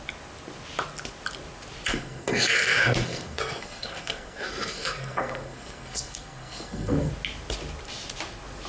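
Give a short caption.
Hands and sleeves of a person signing: scattered soft taps, clicks and rustles as the hands meet and brush the sweater.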